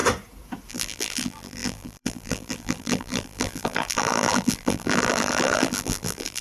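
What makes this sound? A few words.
file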